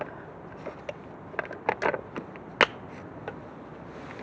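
Cats crunching cat food: irregular sharp crunches and clicks, about a dozen over a few seconds, the loudest near the middle.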